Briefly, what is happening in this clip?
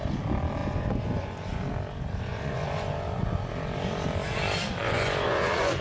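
Distant motocross bike engine revving as it rides across the track.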